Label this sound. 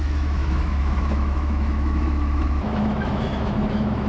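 tractor engine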